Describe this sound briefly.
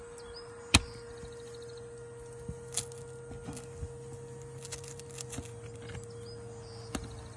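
Hand brace being cranked to drive a bolt through an IronRidge FlashFoot2 roof mount into a rafter. Scattered clicks and knocks of the metal tool come through.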